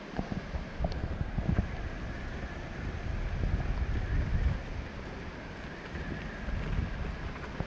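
Wheels of an electric longboard with all-terrain tyres rolling over a gravel track: a steady rumble with scattered small clicks of stones, mixed with wind on the microphone.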